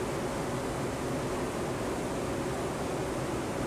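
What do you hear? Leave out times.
Engine and airflow noise inside the cargo hold of a military transport aircraft in flight: an even, steady rush with a faint low hum in it.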